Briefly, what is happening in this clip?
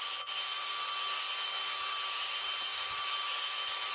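Cordless drill spinning a lapping mandrel inside a cast-iron tappet bore of a Willys L134 engine block, lapping the bore to size so slightly oversize tappets will fit. A few clicks and knocks come first.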